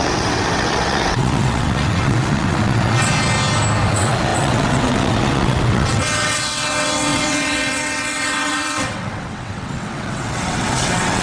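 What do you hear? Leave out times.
Heavy trucks driving past with engines running, sounding their air horns.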